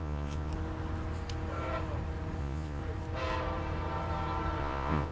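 Approaching train, not yet in view, sounding its multi-note horn: a short blast about two seconds in and a longer one from about three seconds, over a steady engine drone. A brief low thump near the end.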